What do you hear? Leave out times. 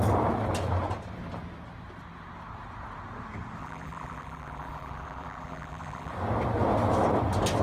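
Pickup truck engine idling.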